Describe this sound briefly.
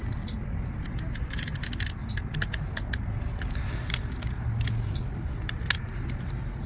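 Scattered small clicks and taps of plastic parts being handled and fitted together as a BMW iDrive controller is reassembled, over a steady low background rumble.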